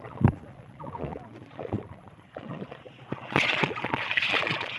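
Water splashing and sloshing as people wade knee-deep and push and plunge bamboo polo basket traps into the water, with a sharp knock about half a second in; the splashing gets louder and denser from about three and a half seconds in.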